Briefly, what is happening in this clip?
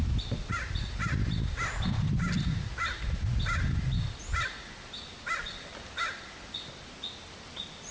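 Birds calling.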